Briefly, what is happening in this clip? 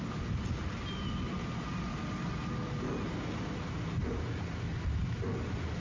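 Steady low rumbling noise on a handheld camera's microphone as it is swung about.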